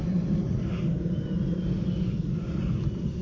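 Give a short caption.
Honeybees buzzing in a steady drone around an opened hive.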